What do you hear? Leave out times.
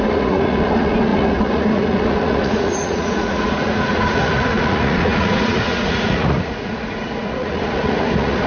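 Steam train's carriages running along the track with a steady rumble of wheels on rails.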